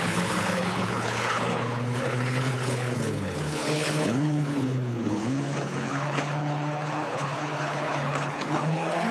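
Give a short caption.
Several banger racing cars' engines running hard together, revs rising and falling as they lap the oval.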